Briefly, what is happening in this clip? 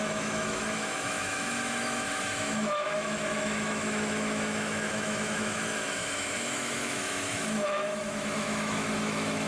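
Small Syil X3 CNC mill running, its spindle whining steadily as a 6 mm end mill rough-cuts a pocket in aluminium under coolant spray.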